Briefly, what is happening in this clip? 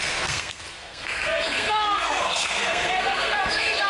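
Basketball bouncing and players moving on a hardwood gym floor, with overlapping indistinct voices of players and spectators echoing in the large hall.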